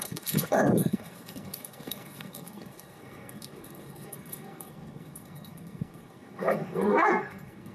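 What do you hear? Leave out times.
Great Dane puppies barking at play.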